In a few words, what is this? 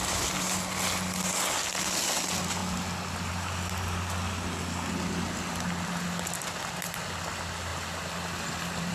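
rustling leaves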